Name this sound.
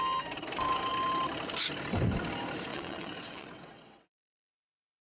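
reversing alarm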